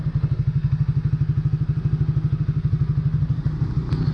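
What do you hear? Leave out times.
Honda RS150 (Sonic 150) single-cylinder engine breathing through a fitted Suzuki Raider R150 Fi stock exhaust pipe.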